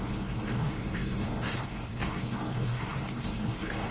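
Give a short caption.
Steady, high-pitched drone of insects such as crickets or cicadas, with a few faint clicks.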